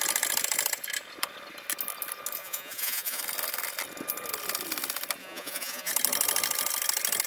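Rapid, even mechanical clicking and rattling from a shop press being worked to press new gears and bearings onto a Subaru 5-speed manual transmission shaft. It eases off for stretches and picks up again near the end.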